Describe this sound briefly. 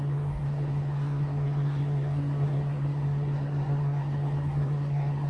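A steady low electrical hum with a faint hiss over it, unchanging throughout.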